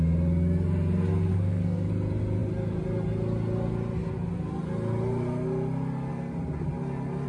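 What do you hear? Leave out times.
Turbocharged Honda K20 inline-four on E85 accelerating hard, heard from inside the cabin, its pitch climbing repeatedly with gear changes.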